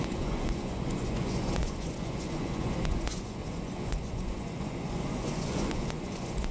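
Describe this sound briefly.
Cabin noise inside an Airbus A320 landing: a steady low rumble with many light rattling clicks.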